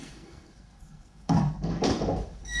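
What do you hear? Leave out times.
Power drill boring a hole into a wooden boat rail.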